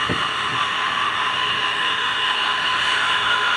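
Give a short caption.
HO scale model diesel locomotive running along the layout track: a steady mechanical whirring hum that grows slightly louder as the train approaches.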